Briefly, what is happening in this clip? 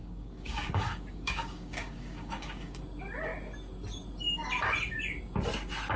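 Kitchen knife slicing Roma tomatoes on a bamboo cutting board.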